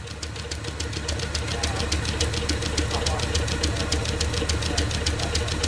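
Metal-spinning lathe running: a steady low hum with a constant tone above it and a rapid, even ticking, swelling in over the first second or so.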